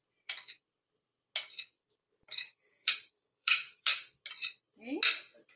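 About eight short, sharp taps or clicks of kitchen utensils and dishes, spaced unevenly from half a second to a second apart. The last one, near the end, is longer, with a rising tone under it.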